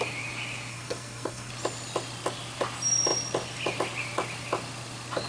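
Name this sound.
woodpecker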